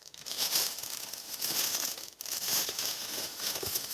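Plastic packaging crinkling and rustling as it is handled and unwrapped, in a continuous irregular stream of crackles.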